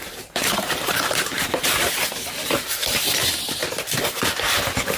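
Cardboard product box being opened by hand: flaps pried and pulled open and packaging scraping and rustling, in irregular short strokes with a few sharper clicks.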